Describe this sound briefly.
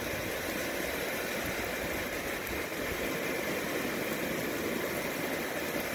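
Rain falling steadily and growing louder as the shower builds into a downpour.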